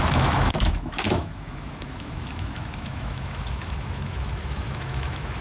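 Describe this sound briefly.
Wind rumbling on a phone microphone in falling sleet.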